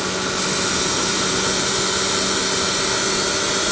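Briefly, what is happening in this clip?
Yamaha FZ6R motorcycle's inline-four engine running at a steady cruise, its pitch shifting slightly up and down with small changes in throttle, under a steady rush of wind noise. Recorded through a microphone hidden behind the fairing.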